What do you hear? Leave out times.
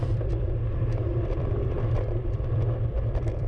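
Wind rushing over a handlebar-mounted camera's microphone and tyre rumble as a road bike rolls along a paved road. The noise is loud and steady.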